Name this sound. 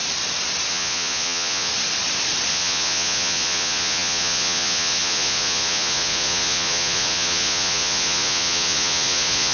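sorting machine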